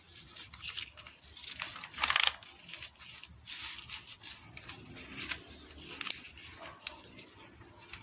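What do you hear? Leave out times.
Glossy catalogue pages being handled and turned, rustling with several short paper swishes.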